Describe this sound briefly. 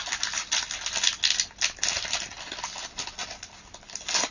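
Foil wrapper of a Pokémon booster pack crinkling as it is torn open by hand, a quick irregular run of crackles.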